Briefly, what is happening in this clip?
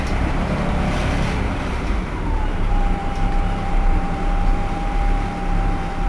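Irisbus Citelis 18 articulated city bus idling at a standstill with a steady low engine rumble.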